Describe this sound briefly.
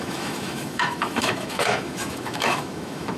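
Clicks and knocks of a third Nvidia GTX 980 graphics card being handled and pushed into a motherboard PCIe slot, about ten separate sharp sounds.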